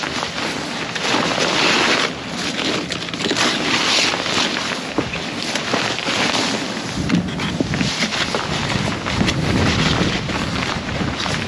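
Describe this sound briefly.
Footsteps and rustling through a zucchini patch, with handling of a wooden harvest crate; a few dull thumps along the way.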